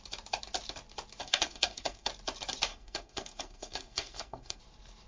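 A tarot deck being shuffled by hand: a quick, even patter of cards slapping together, about eight a second, stopping a little before the five-second mark.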